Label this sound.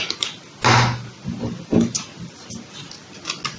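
glue stick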